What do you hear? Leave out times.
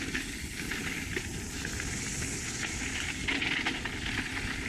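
Mountain bike descending a dirt trail at speed: tyres rolling over the dirt and the bike rattling and knocking over bumps, with wind rushing across the camera microphone.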